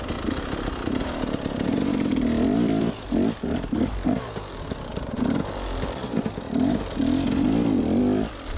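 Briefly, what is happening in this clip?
Two-stroke enduro dirt bike engine revving hard, its pitch rising and falling with the throttle as it climbs a muddy trail.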